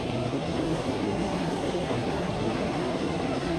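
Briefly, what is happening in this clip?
Steady rush of surf washing over the sand, mixed with wind on the microphone.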